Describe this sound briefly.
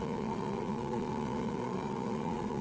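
Ankarsrum Original stand mixer running steadily under the load of a quadruple batch of bread dough, its motor giving a steady hum as the bowl turns and the roller kneads.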